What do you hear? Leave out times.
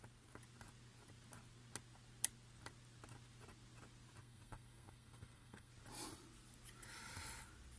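A scatter of sharp clicks as a snap-off craft knife's blade is renewed.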